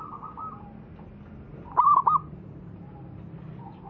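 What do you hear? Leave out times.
Zebra dove cooing. It starts with a quick, even run of about a dozen short notes.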